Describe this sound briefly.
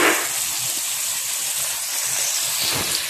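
Oil sizzling in a wok as sliced red onion, garlic and tomatoes fry, with a metal spatula scraping and clicking against the pan as it stirs.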